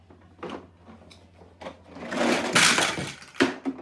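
Large plastic toy building blocks clattering down onto a carpet: a few single knocks, then a loud, dense clatter about two seconds in lasting about a second, and one more knock near the end.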